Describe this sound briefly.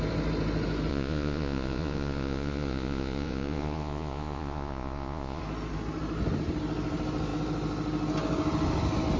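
The Isuzu diesel engine of a John Deere 135C excavator idling steadily.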